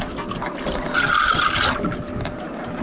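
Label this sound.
fishing reel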